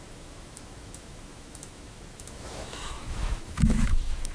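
A few sharp clicks of a computer mouse, with a single dull thump on the desk about four seconds in.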